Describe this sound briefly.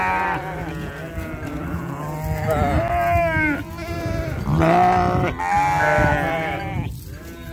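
Flock of sheep bleating, many calls overlapping one after another with hardly a pause, each call quavering.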